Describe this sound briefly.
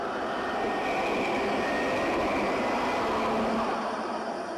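A tram passing by on its rails.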